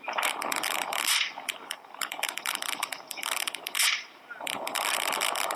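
Rifle shots fired from a boat at the water, heavily distorted in a mobile-phone recording: sharp cracks about every two and a half seconds over a rough, crackling noise.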